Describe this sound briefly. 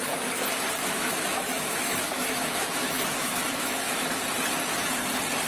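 Areca nut peeling machine running with a steady mechanical noise as nuts pass through its peeling rollers and drop out beneath.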